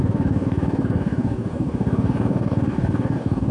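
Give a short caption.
Motorcycle engine heard from on board, running along at a steady pace.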